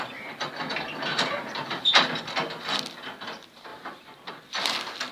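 Irregular metallic rattling and clanking from a loaded livestock pickup's steel cage and rear gate, with one sharper knock a little under two seconds in.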